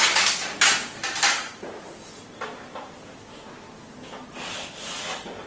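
Rubbing strokes on a chalkboard: a quick run of several loud strokes in the first second and a half, then a few fainter ones later, the longest about five seconds in.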